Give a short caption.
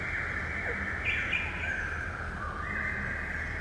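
Forest birds chirping and calling together, with many short, quick high chirps over a dense, overlapping chorus.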